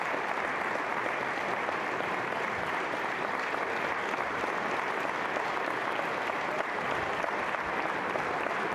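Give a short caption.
Large audience clapping steadily in a big hall, a long unbroken round of applause.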